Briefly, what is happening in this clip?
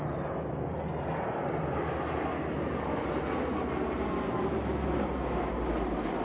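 Turboprop engines of a formation of three Transall C-160 military transports, with a steady loud drone as they pass overhead.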